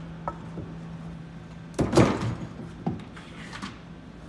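Cedar boards set down and knocked against each other on a wooden workbench: a light knock about half a second in, a louder clatter of several knocks about two seconds in, and another knock a second later, over a steady low hum.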